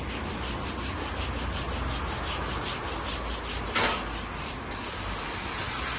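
Sandpaper rubbing by hand over a plastic car door panel in quick back-and-forth strokes, about three a second, over a low traffic rumble. A single sharp knock about three and a half seconds in.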